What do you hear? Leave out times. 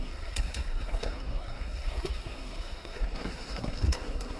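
Mountain bike being ridden over a rough trail.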